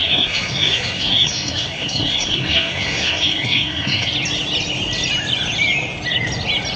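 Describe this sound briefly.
Many small birds chirping and singing at once, a dense continuous chorus of short high chirps, over a faint steady low hum.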